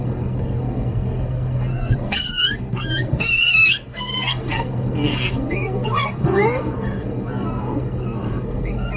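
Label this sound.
puppy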